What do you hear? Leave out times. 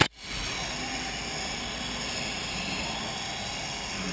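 Zip line trolley's pulleys running along a steel cable with a steady rush of wind over the camera's microphone.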